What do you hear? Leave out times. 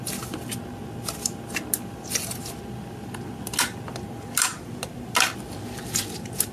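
Slime being squeezed, poked and stretched by hand, giving scattered sharp pops and clicks as trapped air pockets burst.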